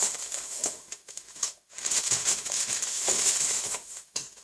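Packing material rustling and crinkling as parts are unwrapped and lifted out of a cardboard box, with the densest crinkling in the middle and a few sharper crackles near the end.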